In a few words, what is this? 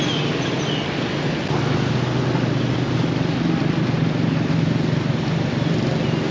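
engine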